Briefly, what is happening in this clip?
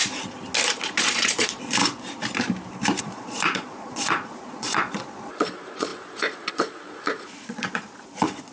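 Chef's knife chopping carrot and zucchini on a wooden cutting board.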